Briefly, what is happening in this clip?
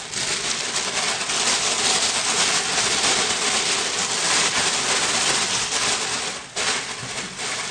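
Plastic shopping bag crinkling and rustling in irregular handfuls.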